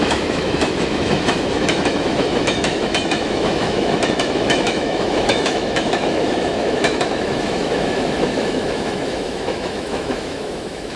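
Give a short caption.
Freight wagons rolling past: a steady rumble and clatter of wheels over the rail joints.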